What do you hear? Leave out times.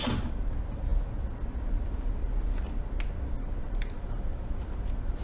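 Rat terrier giving short whining barks, each one sliding down in pitch.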